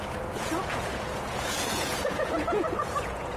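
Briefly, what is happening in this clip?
Water splashing as a bather surfaces and stands up in a cold river, over the steady rush of the current.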